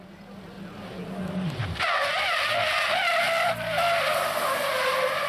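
Opel Astra rally car on tarmac: the engine note drops about one and a half seconds in, then the tyres squeal loudly and waveringly for about four seconds as the car slides.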